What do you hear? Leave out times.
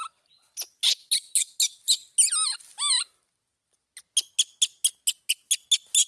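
Baby macaque screaming: a few high cries that waver and fall in pitch, mixed with short shrill calls.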